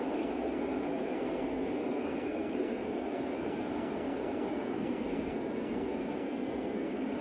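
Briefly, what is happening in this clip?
Freight train of open wagons rolling past close by: a steady, even noise of wheels on rails that does not change throughout.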